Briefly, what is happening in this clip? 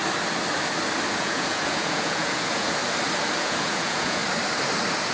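Steady rush of river water flowing over rocks.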